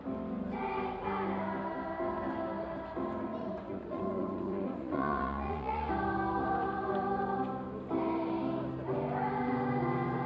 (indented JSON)
{
  "title": "Truro, Cornwall, UK - Binoral Recording - Truro St Pirans Day Performance",
  "date": "2013-03-05 14:21:00",
  "description": "Truro St Piran's Day Parade 2013 - High Cross outside the cathedral, recorded with binaural headphones from a crowds perspective using a Zoom H4n Handheld Digital Recorder. The recording is during a school choir performance",
  "latitude": "50.26",
  "longitude": "-5.05",
  "altitude": "11",
  "timezone": "Europe/London"
}